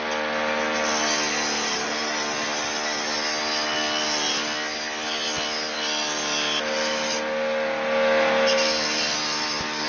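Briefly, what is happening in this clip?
Wire wheel brush on a bench grinder running, scrubbing rust and old paint off a steel bicycle mudguard: a steady motor whine under a continuous harsh scraping hiss.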